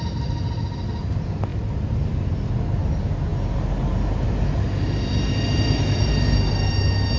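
Outdoor ambience: a steady low rumble under a high, steady droning whine. The whine fades out about a second in and comes back about four and a half seconds in.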